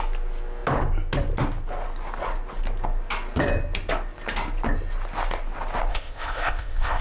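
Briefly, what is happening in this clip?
A lump of soft throwing clay being wedged by hand on a table: irregular pats, presses and slaps of the clay against the tabletop.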